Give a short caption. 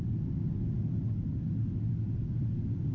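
Steady low rumble inside the cabin of a Boeing 777-300ER, from its GE90-115B engines and the airflow around the fuselage, at an even level throughout.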